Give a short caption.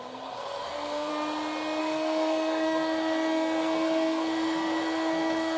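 Handheld router switched on, its motor whining up to full speed and running steadily as a bearing-guided profile bit cuts along a board's edge.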